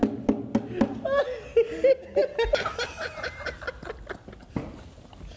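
Several people laughing heartily in quick bursts, the laughter dying down near the end.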